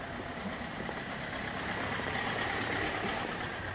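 A motor vehicle's engine running nearby, swelling a little louder in the middle and easing off near the end, over street background noise.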